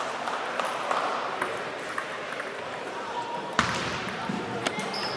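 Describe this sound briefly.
Table tennis hall ambience: scattered sharp clicks of balls being hit and bouncing on tables nearby, with voices talking in the background and occasional short high squeaks.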